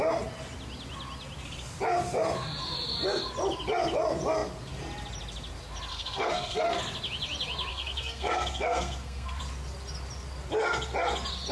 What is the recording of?
Soundscapes > Nature
Birds (and dogs)
Date and Time: 29th april, 2025 at 7:51 pm Location: Moreira do Lima, Ponte de Lima Sound type: Soundmark – natural sound in the countryside Type of microphone used: Iphone 14 omnidirectional internal microphone (Dicafone was the application used) Distance from sound sources: Radius 50 meters